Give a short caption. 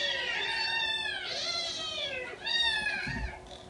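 A litter of kittens meowing over and over: high calls that rise and fall, often overlapping one another, in runs with short pauses between them, over a faint steady hum.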